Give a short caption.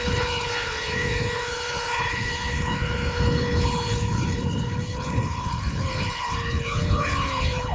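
Model-airplane two-stroke glow engines of control-line combat planes running flat out with a high, steady whine.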